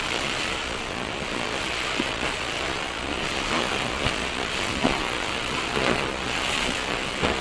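Icebreaker Shirase's bow pushing through broken pack ice: a steady rush of churning water and ice, with irregular sharp knocks and cracks, about half a dozen, as floes strike and break against the hull.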